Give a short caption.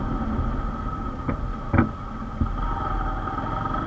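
Motorcycle running at a steady cruise.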